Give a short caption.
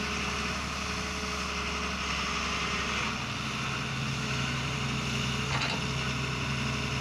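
Diesel engine of a Doosan 140W wheeled excavator running steadily as it digs, getting louder at intervals as the hydraulics take load. A few short knocks stand out over the engine.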